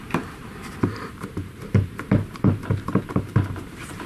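A series of light, irregular taps and clicks from a clear acrylic stamping block and a plastic ink pad being handled and set down on a craft mat.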